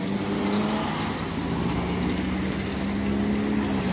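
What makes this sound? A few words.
train and traffic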